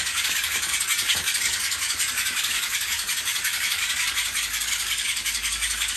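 Wing-flapping toy bird in flight, its wings beating fast with a steady whirring flutter.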